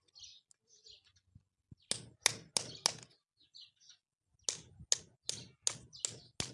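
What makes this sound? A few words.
hoof knife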